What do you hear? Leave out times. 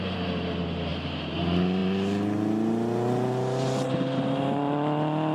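Caterham R300's four-cylinder engine pulling hard through the gears, heard from the cockpit.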